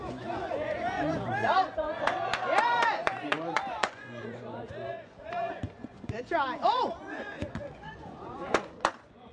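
Several voices shouting and calling over one another across a soccer field, with sharp thumps of the ball being kicked, two loud ones in quick succession near the end.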